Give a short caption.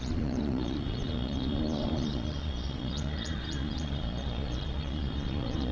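Birds calling and chirping over a steady low rumble.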